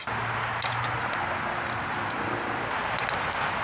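Steady outdoor background hiss with a low hum in the first second, and a few light clicks, two close together near the end, as a small level is set against the marble headstone.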